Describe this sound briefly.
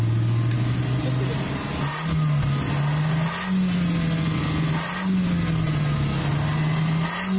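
Car exhaust fitted with a clip-on turbo whistle tip while the engine is revved.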